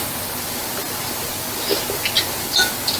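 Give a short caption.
Metal spoons and chopsticks clinking against ceramic bowls and a metal pot during a meal: scattered short clinks.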